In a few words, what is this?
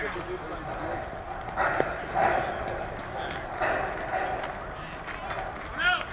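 voices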